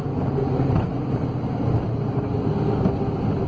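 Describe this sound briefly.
Ford Transit van's diesel engine and road noise heard from inside the cab while driving: a steady drone with some wind noise.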